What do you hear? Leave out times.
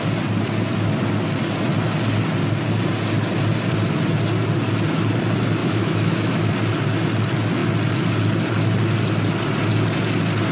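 A P-61 Black Widow's twin Pratt & Whitney R-2800 radial engines running at low power while taxiing: a steady propeller drone over a hiss.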